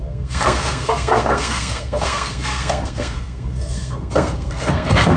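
Cardboard shipping box being unpacked by hand: flaps and packing rustling and scraping, with a few light knocks as the contents are handled.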